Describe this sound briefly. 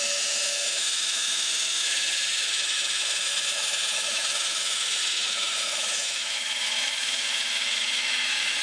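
Belt grinder running steadily, a motor hum and whine under a continuous high grinding hiss as spring steel from a leaf spring is pressed against a used belt. This is the first rough grind of the blade's profile and edge bevels, and the hiss changes slightly as the blade is shifted on the belt.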